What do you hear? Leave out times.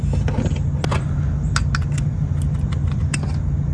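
Small irregular clicks and scrapes of needle-nose pliers working spade connectors on and off the terminals of an AC condenser's dual run capacitor, over a steady low hum.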